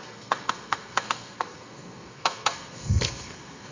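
Chalk on a blackboard during writing: a string of short, sharp, irregular clicks as the chalk strikes the board. About three seconds in there is a single louder, dull thump.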